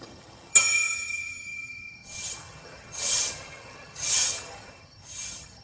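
A single metallic clang that rings on for about a second, followed by four soft swishing strokes about a second apart, and a quick run of clicks at the very end.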